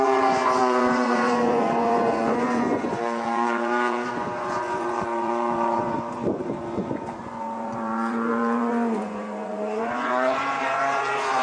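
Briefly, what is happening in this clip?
Gasoline engine and propeller of a Hangar 9 Cap 232 80-inch RC aerobatic airplane in flight.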